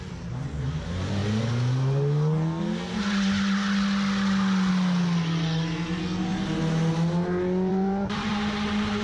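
Cars accelerating past one after another, engines revving up and dropping back several times with a sound of tyres on tarmac.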